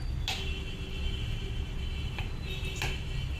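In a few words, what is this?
spoon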